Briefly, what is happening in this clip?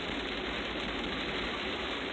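Rain falling on a car's windshield and body, heard from inside the cabin while driving, with the tyres on the wet road and the engine running underneath as one steady hiss and rumble.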